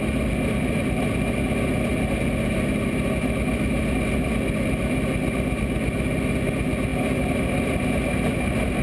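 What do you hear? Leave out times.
Race car engine running steadily, heard loud from inside the cockpit.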